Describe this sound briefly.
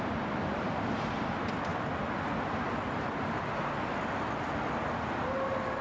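Fire trucks' diesel engines and street traffic running, a steady rumble as the apparatus drives off.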